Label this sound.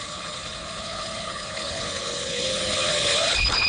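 drone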